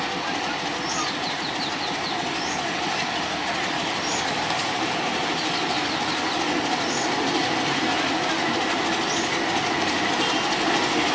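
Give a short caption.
Bangladesh Railway broad-gauge diesel locomotive hauling passenger coaches slowly into the station, its engine and wheels on the rails growing steadily louder as it comes up alongside.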